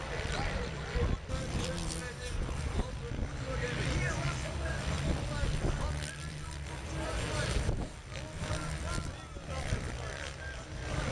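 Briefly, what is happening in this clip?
Storm wind buffeting the microphone, with dirt bike engines running in the distance and indistinct voices mixed in.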